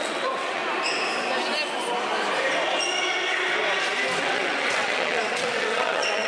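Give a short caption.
Indoor futsal game in an echoing sports hall: the ball being kicked and bouncing on the court floor, short high squeaks of shoes on the hard floor, and players and spectators shouting.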